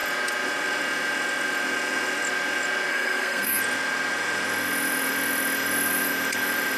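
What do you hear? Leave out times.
Grizzly G0755 mill/drill running with a steady motor whine as a twist drill in its chuck bores into a part held in the milling vise.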